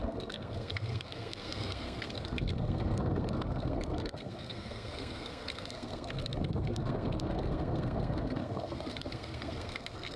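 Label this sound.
scuba regulator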